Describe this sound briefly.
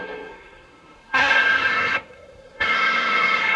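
A car pulling up, its engine note falling as it slows.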